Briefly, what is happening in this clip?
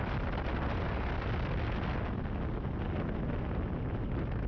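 Airflow of a hang glider in flight buffeting the microphone of a camera mounted on the glider.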